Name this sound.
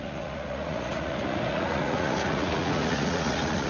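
diesel locomotive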